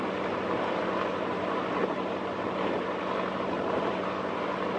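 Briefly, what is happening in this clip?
Steady, unbroken drone of a nearby river passenger launch's diesel engine, a constant low hum with higher tones over a rushing wash of water and wind.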